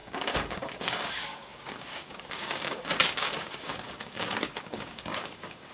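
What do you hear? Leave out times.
Silver-lined softbox fabric rustling and crinkling as it is unfolded and opened out on its rods, with a number of sharp clicks and knocks.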